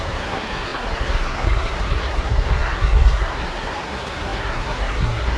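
Steady rush of a flowing river.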